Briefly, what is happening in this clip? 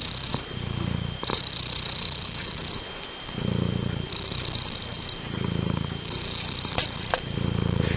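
Domestic cat purring steadily.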